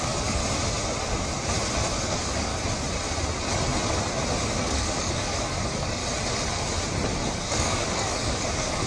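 Debris flow of mud and stones moving down a rocky channel: a loud, steady rushing rumble of rock and mud grinding along.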